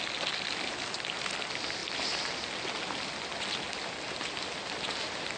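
Light rain falling steadily, with many scattered single drops ticking close by.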